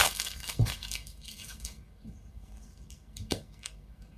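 Crinkly plastic rustling and crackling for about two seconds while a Marvy Uchida white pigment marker is being opened, then a single sharp click about three and a half seconds in as its cap comes off.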